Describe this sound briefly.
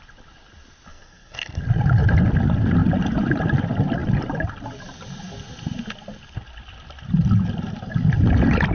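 Scuba regulator exhaust releasing bursts of exhaled bubbles, heard underwater.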